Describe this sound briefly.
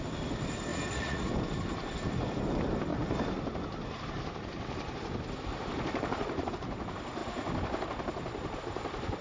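Boeing CH-47 Chinook tandem-rotor helicopter flying low past, its two rotors and turbine engines running loud and steady, swelling and easing slightly as it moves.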